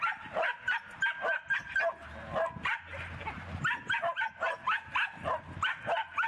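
Shetland sheepdogs barking in a rapid string of short, high-pitched barks, about three or four a second, with a brief lull about halfway through.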